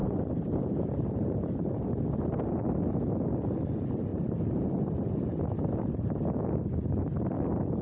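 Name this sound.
wind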